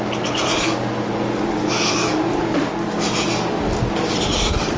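Six-week-old blue nose pit bull puppies growling and scuffling in a tug-of-war game, in irregular bursts with a sharp click about halfway through, over a steady low hum.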